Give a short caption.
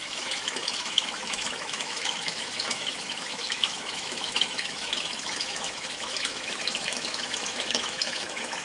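A thin stream of water pouring from above into an indoor turtle pond, splashing and bubbling steadily at the surface.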